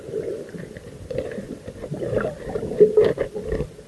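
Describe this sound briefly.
Muffled underwater sound picked up through a submerged camera's housing: water moving.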